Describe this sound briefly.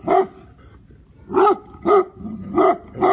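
A Tibetan Mastiff-type guardian dog barking in bursts of three or four barks with short pauses between.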